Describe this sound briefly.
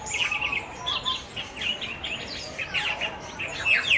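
Several birds chirping and calling.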